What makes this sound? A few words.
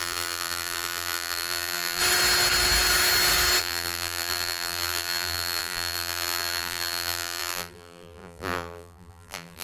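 drill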